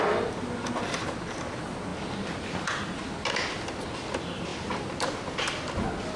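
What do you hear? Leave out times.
Scattered sharp clicks and light knocks of hard plastic parts being handled in a car's engine bay.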